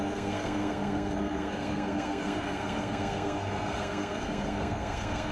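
Four-engine turboprop of a Lockheed C-130J Super Hercules running on the ground, a loud, steady propeller drone with an even hum underneath.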